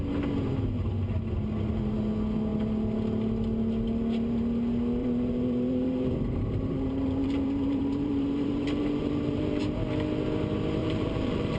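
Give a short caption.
BMW E36 320's straight-six engine, heard from inside the cabin, pulling hard at racing speed.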